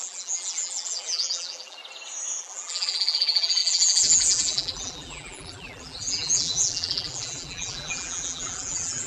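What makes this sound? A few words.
knife chopping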